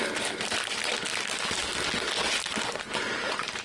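A parcel crammed full of shirts being pulled open by hand, its packaging crinkling and rustling in irregular crackles.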